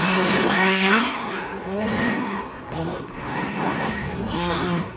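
Several 1/5-scale remote-control racing trucks with small two-stroke petrol engines revving as they race, their pitches overlapping and rising and falling again and again with the throttle.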